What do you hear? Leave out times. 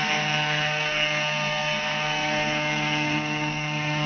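Engine and pusher propeller of an ultralight flying inflatable boat running steadily.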